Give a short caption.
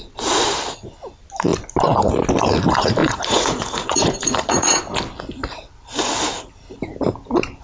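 French bulldog chewing food, a dog biscuit among it, in bouts of chewing with short pauses between.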